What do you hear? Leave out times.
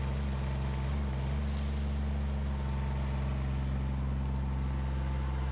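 Mini excavator's engine running steadily at working speed while the rake attachment tears out brush and saplings. Its note shifts briefly under hydraulic load.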